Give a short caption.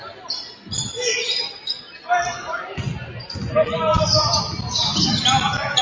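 A basketball being dribbled on a hardwood gym floor, with irregular bounces, under indistinct shouts and calls from players and spectators echoing in the gym.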